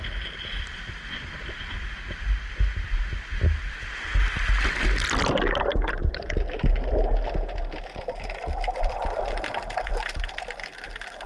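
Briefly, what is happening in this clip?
Seawater sloshing around pier pilings.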